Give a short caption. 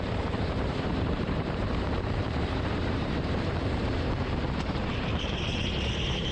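Kart engine running at race pace, heard from the driver's seat over a steady rush of noise.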